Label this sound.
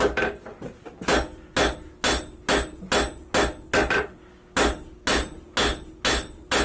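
hammer on anvil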